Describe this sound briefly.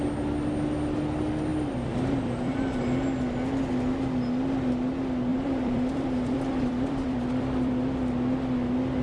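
Volvo B7TL bus engine cooling fan making a loud, weird hoover-like warbling whine, heard from inside the bus over the diesel engine running.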